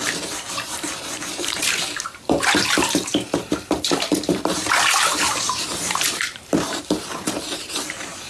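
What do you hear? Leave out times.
Wet fingers squishing and rubbing the soft, crumbling remains of a bath bomb in foamy bathwater, with irregular splashes, drips and crackles.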